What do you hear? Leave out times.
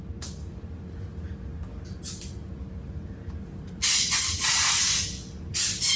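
Acetone sprayed from a hand spray bottle.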